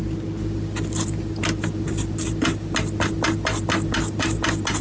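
Paintbrush dabbing and scrubbing in a plastic watercolour palette's paint pan: a run of light ticks at about four a second, starting about a second in.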